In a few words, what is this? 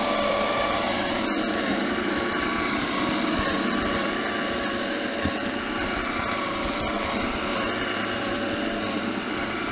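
winch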